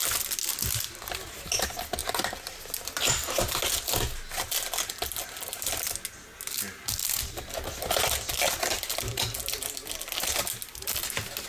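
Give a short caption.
Plastic wrap and foil trading-card pack wrappers being torn open and crinkled by hand, in irregular bursts of sharp crackling.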